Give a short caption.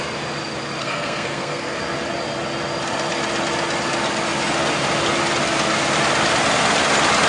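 Iseki rice combine harvester running under load as it cuts standing rice: a steady engine and machinery drone with a constant hum.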